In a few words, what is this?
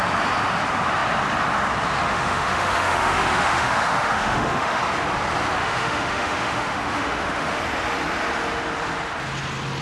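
jet airliner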